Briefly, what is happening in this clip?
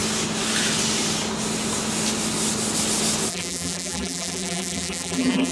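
Felt whiteboard eraser rubbing back and forth across a whiteboard, wiping off marker writing, as a steady scratchy hiss.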